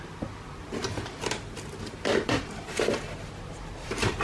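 A handful of light, irregular clicks and knocks as containers and a scoop are handled among the powder sacks at the worktop.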